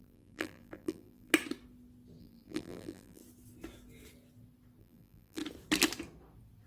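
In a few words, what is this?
fuel filter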